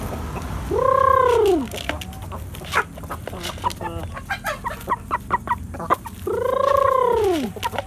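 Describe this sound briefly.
Shamo chickens calling.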